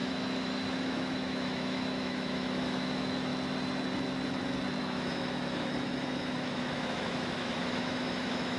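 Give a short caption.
Quadcopter's electric motors and propellers running steadily in flight, heard from the camera mounted on the craft: a steady low hum with a faint high whine above it.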